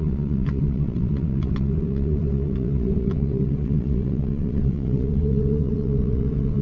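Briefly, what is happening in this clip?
Cabin noise inside an Airbus A380 taxiing onto the runway: a steady low rumble from its Rolls-Royce Trent 900 engines and the rolling gear.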